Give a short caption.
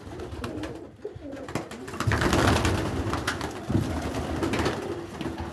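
Domestic pigeons cooing in a loft.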